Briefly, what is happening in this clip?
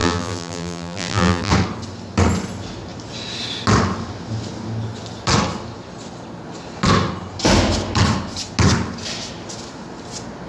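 Basketball bouncing on a concrete court: a long, irregular series of sharp bounces, often two or three in quick succession.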